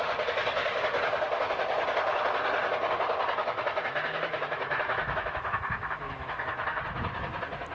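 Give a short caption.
A train running on the rails: a fast, even clatter that holds steady.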